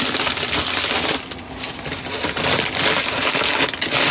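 Plastic wrapping and a USPS plastic mailer crinkling and rustling as they are handled and packed, easing off about one and a half seconds in, then louder again near the end.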